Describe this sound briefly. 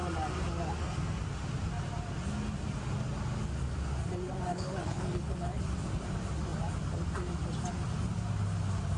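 Road traffic.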